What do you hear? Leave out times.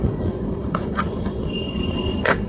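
Clay slime being scraped by hand out of small plastic tubs, with soft sticky sounds and scattered sharp clicks of fingers and slime against the plastic.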